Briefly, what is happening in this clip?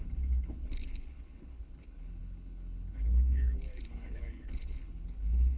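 Mercedes-Benz G320 crawling over rocks off-road: a low engine rumble that swells and eases with the throttle.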